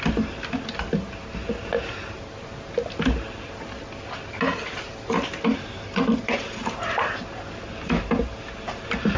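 Wooden spoon stirring thick corn chowder in a stainless steel Instant Pot inner pot, with irregular knocks and scrapes against the pot's side.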